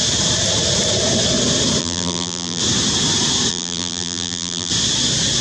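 Steady, high-pitched insect drone of cicadas that does not change, over a low, uneven noise.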